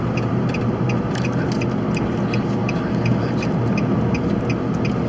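Car cabin road and engine noise, steady, with a turn-signal indicator clicking about three times a second as the car signals for a turn.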